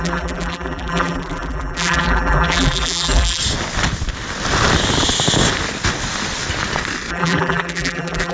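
Sleeping mat being handled and packed: irregular crinkling and rustling of its fabric, with two short hissy stretches about two and a half and four and a half seconds in.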